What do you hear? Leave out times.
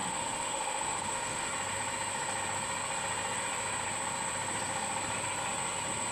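Boutelje Honey Auger running steadily as it grinds blocks of crystallised honey: a constant machine hum with a thin high whine held over it.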